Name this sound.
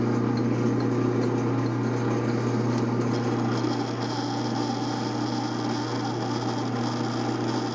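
lathe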